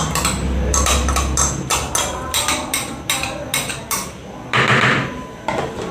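A spoon clinking and scraping against a small glass bowl as garlic-ginger paste is knocked out of it, in quick repeated taps, about three or four a second, with a louder scrape a little after four and a half seconds in.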